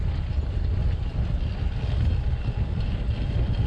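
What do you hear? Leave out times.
Wind rushing over the microphone of a fixed-gear bicycle rider moving at speed.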